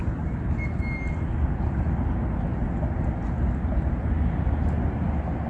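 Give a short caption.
Steady rush of flowing river water, an unbroken noise heavy in deep rumble, with a few faint ticks on top.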